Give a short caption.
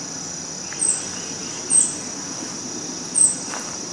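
Steady high-pitched chorus of crickets and other insects in summer woods.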